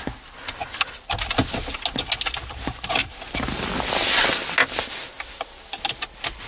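Hard plastic clicks and knocks as a car's HVAC control panel is pushed into the dashboard and fastened with a metal nut driver, with a brief rustle about three and a half seconds in.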